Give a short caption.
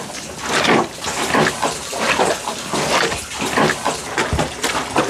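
Bunches of white grapes squelching under bare feet as they are trodden in a wooden vat.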